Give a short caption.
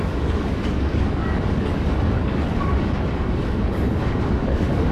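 Freight cars rolling past on jointed track.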